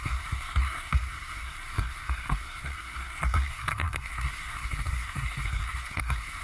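Go-kart running on a wet track, heard from its onboard camera: a low rumble and wind buffeting on the microphone, with scattered sharp knocks and clicks at irregular times.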